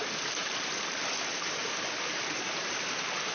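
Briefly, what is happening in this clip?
Steady rushing of a rocky forest stream with a small cascade.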